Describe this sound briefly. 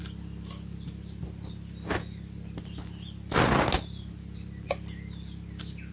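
A large knife chopping green onion seedlings against a wooden stool top.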